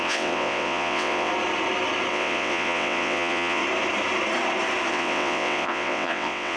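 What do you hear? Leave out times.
Metal-cutting bandsaw running and sawing through the wall of a steel gas cylinder. It makes a steady, even cutting noise, with a few short sharp ticks along the way.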